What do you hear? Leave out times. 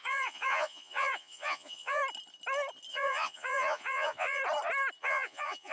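Beagles baying while working a scent trail.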